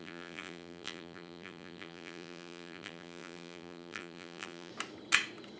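Scattered light clicks and taps of an aluminum chassis brace being handled and seated against a Redcat Volcano EPX RC truck's plastic chassis, with two sharper clicks near the end.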